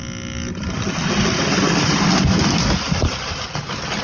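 Hornby model train locomotive running on its track, a very noisy runner. A steady electric hum gives way after about a second to a rough, rattling whir, with two knocks near the middle.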